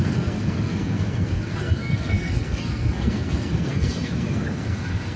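Covered hopper cars of a freight train rolling past close by: a steady low noise of steel wheels on the rails, with irregular clicks and clatter from the wheels and couplings.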